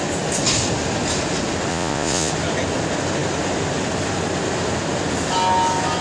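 Rubber-tyred Montreal metro train running into a station, heard from inside the car as a steady, loud rumble. About five and a half seconds in, a few high steady whining tones join the rumble.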